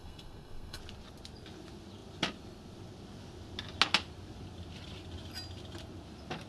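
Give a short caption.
Wooden spatula tossing a chopped watermelon fruit salad in a bowl.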